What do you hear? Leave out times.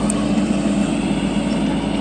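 JCB 3DX backhoe loader's diesel engine running steadily as the backhoe digs, with a strong even hum and a few faint clicks.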